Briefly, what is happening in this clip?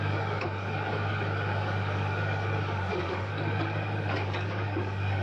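Tracked hydraulic excavator working rocky soil: its diesel engine runs steadily under load, with frequent clanks and scrapes of the steel bucket against stones as it digs and dumps.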